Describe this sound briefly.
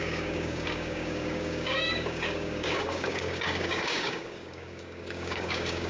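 Excavator's diesel engine running steadily, with sharp knocks and clatter from demolition debris and the bucket working.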